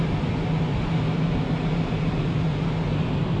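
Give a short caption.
Steady rush of airflow around a Blaník glider in gliding flight, mixed with wind noise on the microphone, with no engine.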